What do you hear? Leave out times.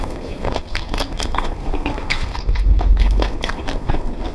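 Close-miked eating sounds: repeated bites and chewing of soft food, one bite after another.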